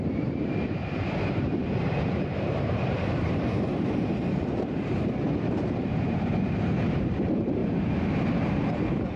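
Airbus A380-861's four Engine Alliance GP7270 turbofans on final approach: a steady jet rumble with a thin whine above it.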